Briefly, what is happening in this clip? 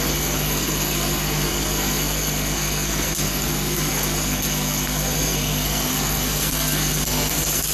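A steady low hum with a faint hiss over it, and a few scattered light clicks.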